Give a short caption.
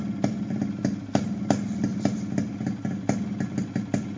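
Yamaha RX100's two-stroke single-cylinder engine idling through a modified exhaust.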